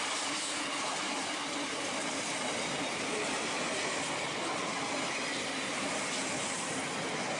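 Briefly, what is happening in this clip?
Container freight train's wagons passing close at speed: loud, steady wheel-on-rail noise with several high, thin ringing tones from the wheels on the rails.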